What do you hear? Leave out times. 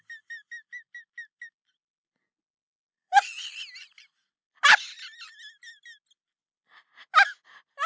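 High-pitched voice scatting in separate bursts of short sung syllables.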